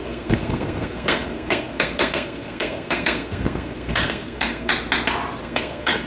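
Chalk striking and scratching on a chalkboard as characters are written: a quick, irregular string of sharp taps with short pauses between strokes.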